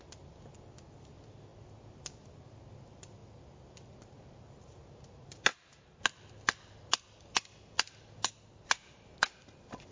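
Batoning: a wooden baton striking the spine of a knife to drive it down through a stick of green wood standing on a stump. After a few faint taps, about nine sharp knocks come roughly two a second, starting a little past halfway through.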